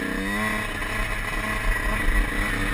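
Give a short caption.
Dirt bike engine revving up and down while riding, with wind rushing over the helmet microphone.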